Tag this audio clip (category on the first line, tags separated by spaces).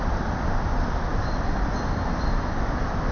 Soundscapes > Nature
weather-data alice-holt-forest nature modified-soundscape field-recording raspberry-pi Dendrophone sound-installation soundscape phenological-recording natural-soundscape artistic-intervention data-to-sound